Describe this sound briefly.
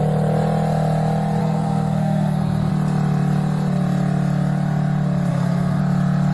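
Side-by-side UTV engine.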